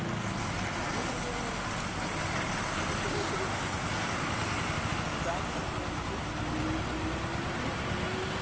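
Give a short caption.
Heavy vehicle engines running steadily as a Tamil Nadu state transport bus climbs around a tight hairpin bend.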